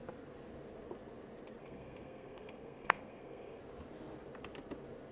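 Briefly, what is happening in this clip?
LEGO plates and tiles clicking and tapping as they are pressed by hand onto a LEGO baseplate.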